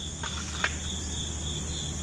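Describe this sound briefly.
Steady high chirring of an insect chorus, crickets or the like, pulsing evenly without a break.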